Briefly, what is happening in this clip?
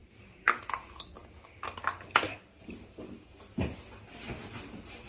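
Handling noises from someone moving about close to the phone.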